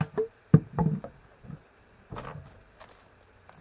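Handling noise: a series of sharp knocks and clicks as objects are moved about and a plastic bottle is reached for and picked up. The loudest knock comes just under a second in.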